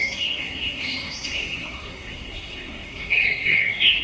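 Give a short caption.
Small birds chirping and singing.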